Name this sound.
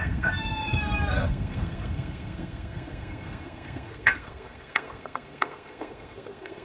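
rooster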